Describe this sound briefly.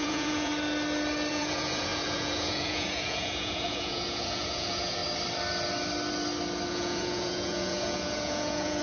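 CNC router spindle running at a steady high pitch as it routs grooves in melamine-faced board, with dust-extraction hiss underneath.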